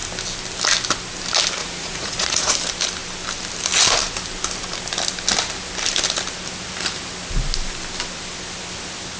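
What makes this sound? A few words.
card packaging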